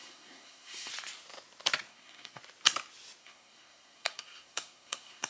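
Hands handling a cardboard Blu-ray digibook: soft paper and card rustling with scattered short clicks and taps, the sharpest about one and a half and two and a half seconds in and a few lighter ones near the end.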